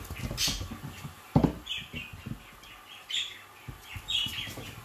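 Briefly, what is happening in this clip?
Birds chirping repeatedly in the background, with soft thumps and scuffles from a puppy and a cat playing on a laminate floor.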